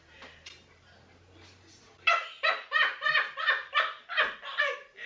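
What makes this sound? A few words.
laughter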